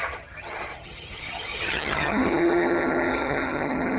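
Radio-controlled toy dirt bike's motor whining as it drives on wet asphalt. About two seconds in, the whine climbs quickly, then slides slowly down in pitch over tyre noise as the bike comes up onto its back wheel.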